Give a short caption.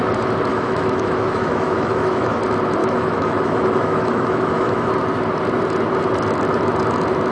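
Car interior noise while cruising at steady highway speed: engine and tyre noise with a steady drone.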